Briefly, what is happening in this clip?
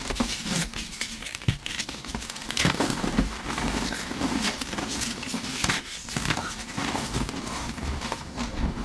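Hands crushing and crumbling blocks of reformed gym chalk into powder: a dense, irregular crunching and crackling.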